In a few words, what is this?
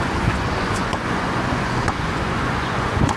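basketball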